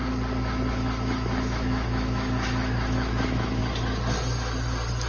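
Room tone: a steady low electrical hum, with a couple of faint soft clicks from fabric being handled near the middle.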